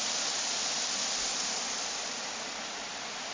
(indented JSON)
{
  "title": "Lone Pine, CA, USA - Aspen and Cottonwood Trees Blowing in Wind",
  "date": "2022-08-24 17:00:00",
  "description": "Metabolic Studio Sonic Division Archives:\nAspen and Cottonwood tree leaves rustling in the wind. Recorded in Cottonwood Canyon using H4N with to small lav microphones attached directly to the tree branches",
  "latitude": "36.44",
  "longitude": "-118.09",
  "altitude": "1643",
  "timezone": "America/Los_Angeles"
}